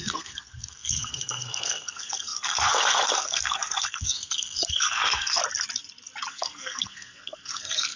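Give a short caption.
Shallow muddy water and wet mud being stirred: irregular splashes, squelches and drip-like plops.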